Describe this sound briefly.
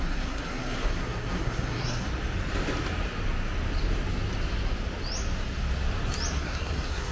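A bird calling over a steady low rumble.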